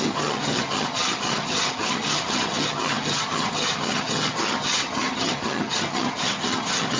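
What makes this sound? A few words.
hand saw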